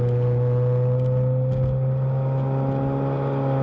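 The 1.5-litre turbocharged four-cylinder of a 2019 Honda Accord Sport, with an aftermarket downpipe and front pipe and no resonator or muffler, heard from inside the closed cabin. The exhaust note is loud and steady, the revs held at almost one pitch while the car pulls in normal drive mode.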